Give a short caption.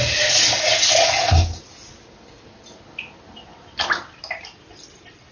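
Metal spoon scraping and clinking in a stainless steel saucepan of simmering tomato sauce, with water running and being poured in to thin the sauce.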